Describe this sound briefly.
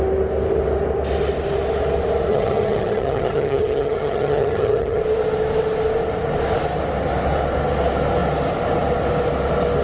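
Running noise inside a Wagonmash series 81 metro car.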